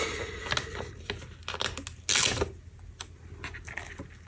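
Feather stickers being peeled off their backing sheet and pressed onto paper: light paper crinkles and small taps, with one short ripping peel about two and a half seconds in. The stickers cling hard to their backing.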